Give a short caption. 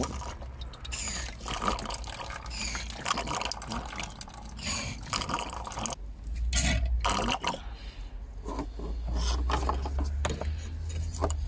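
A hand squeeze-bulb suction pump drawing old, sludgy brake and clutch fluid out of the reservoir through a clear hose, the fluid slurping and gurgling into a plastic bottle in uneven spurts.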